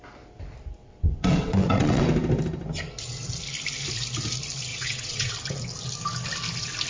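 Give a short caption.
An oven door pushed shut with a knock, a few quieter knocks.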